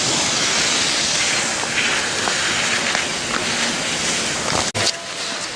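Skis scraping across hard-packed snow through slalom turns, a steady hiss that swells with each turn, with a few light clicks in the middle. The sound cuts off abruptly near the end.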